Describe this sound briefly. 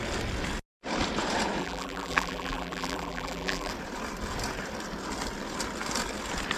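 Bicycle riding noise: tyres rolling on the road and wind on the microphone, steady throughout.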